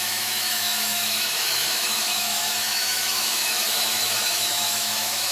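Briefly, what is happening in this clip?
Electric angle grinder with a sanding disc running steadily at full speed, a constant high whine over the rasp of the disc sanding a flat wooden panel.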